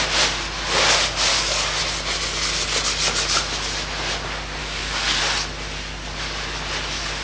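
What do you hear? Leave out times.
Fire in an inglenook stove hissing and crackling as nylon fabric burns on the grate.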